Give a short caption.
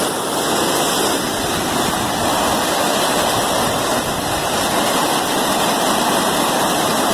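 A creek in flash flood, its high water rushing past in a steady, loud wash of noise.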